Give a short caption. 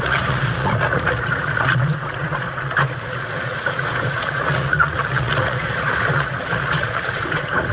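470 sailing dinghy under way in a fresh breeze: a steady rush of water along the hull mixed with wind noise.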